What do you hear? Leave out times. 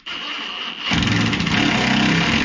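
Cordless drill-driver driving screws into a gooseneck plug's mounting holes in a truck bed wall. It runs in short trigger spurts with a steady high motor whine.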